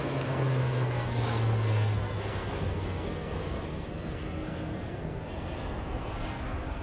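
Four-engine C-130J Super Hercules turboprop with six-bladed propellers flying past low. Its propeller hum drops in pitch and peaks in loudness about one and a half seconds in as it passes, then settles into a steady drone as it flies away.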